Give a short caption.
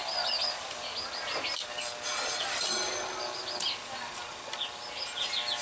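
Baby birds peeping in short repeated chirps throughout.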